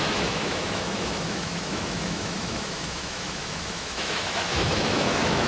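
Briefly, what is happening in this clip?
Heavy rain pouring steadily, with thunder rumbling.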